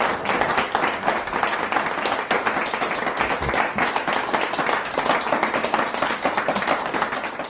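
Audience applauding: steady, dense clapping that fades and cuts off near the end.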